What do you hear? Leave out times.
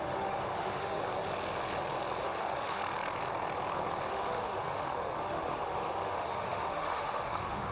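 MD 500-series turbine helicopter hovering close by: a loud, steady beat of main and tail rotors over the turbine whine.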